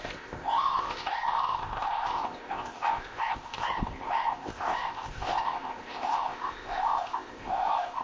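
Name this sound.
bird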